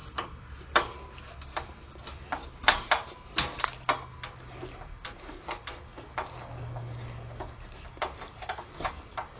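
Hand screwdriver working screws in a wall heater's sheet-metal chassis: irregular light metallic clicks and taps, the sharpest ones in the middle, over a steady low hum.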